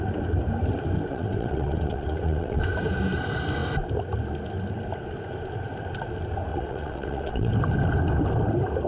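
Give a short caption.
Underwater sound of a scuba diver's breathing: a steady low rumble of water.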